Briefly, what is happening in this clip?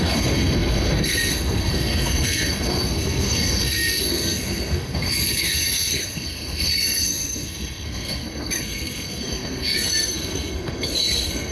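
Freight cars of a long Norfolk Southern manifest train rolling past with a steady low rumble.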